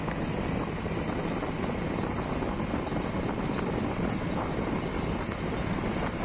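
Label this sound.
vehicle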